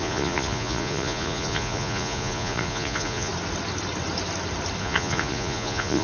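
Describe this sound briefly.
Frozen beef kroket deep-frying in hot oil in an electric deep fryer.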